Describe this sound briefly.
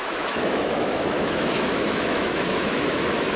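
Shallow, rocky stream running over stones: a steady wash of water noise.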